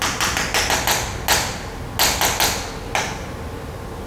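Chalk tapping on a chalkboard as it is written on: about ten quick, irregular sharp taps, bunched in the first second and a half with a few more later.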